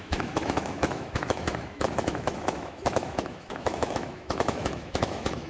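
Consumer fireworks going off in quick succession: sharp bangs and crackles of aerial shells bursting overhead, several a second at irregular spacing, over the steady hiss of ground fountains.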